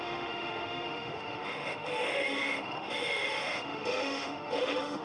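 Bench grinder running with a steady hum while a square nail is pressed against the spinning wheel. The contact comes in several louder, higher-pitched grinding bursts.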